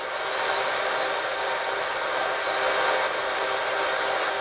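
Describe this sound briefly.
5-inch angle grinder with a flap (linishing) disc running steadily against the machined face of a cast steel anvil, a constant motor whine under the rasp of the abrasive on the steel. The disc is polishing off the machining lines.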